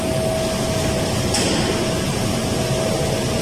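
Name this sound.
machinery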